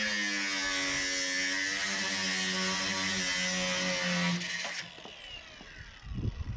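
Angle grinder cutting into a steel roof-rack rail: a loud grinding hiss over the motor's whine for about five seconds. It cuts off suddenly and the disc winds down with a falling whine, then a few low thumps come near the end.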